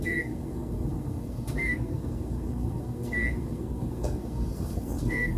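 Keypad of a 15-year-old microwave oven beeping four times, short identical high beeps about a second and a half apart, as the cooking time and power are keyed in.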